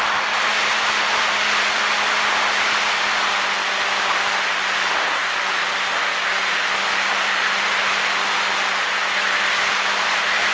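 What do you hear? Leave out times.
Tundra RC airplane's motor and propeller running steadily, heard from a camera mounted on the plane: a steady hum under a loud rush of wind noise.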